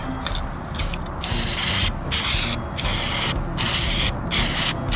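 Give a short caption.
Aerosol spray can of satin black Krylon plastic paint hissing in a run of short bursts, about eight.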